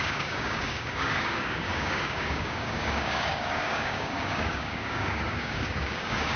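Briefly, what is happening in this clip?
A freight train of steel open-top hopper cars rolling past close by: a steady noise of steel wheels running on the rails.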